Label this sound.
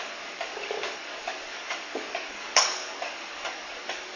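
pendulum clock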